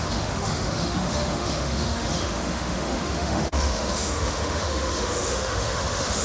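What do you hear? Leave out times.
Small birds peeping.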